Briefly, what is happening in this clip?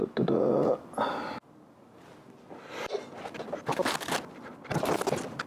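Rustling and knocking of studio gear being handled as a light and a card flag are positioned.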